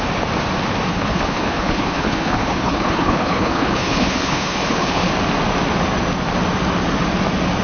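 Engine and road noise heard from inside a moving vehicle: a steady low engine hum under even road noise, with a short hiss about three and a half seconds in.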